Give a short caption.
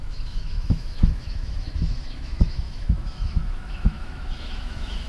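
Irregular dull low thumps, about a dozen, over a steady low rumble.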